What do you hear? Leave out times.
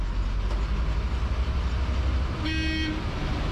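Ashok Leyland bus diesel engine running steadily under load with road noise, heard from inside the driver's cabin.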